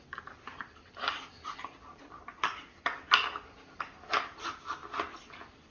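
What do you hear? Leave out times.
A husky working a wooden puzzle feeder with its nose: irregular sniffing and snuffling, mixed with sharp clacks and knocks of the wooden pieces being nudged and shifted.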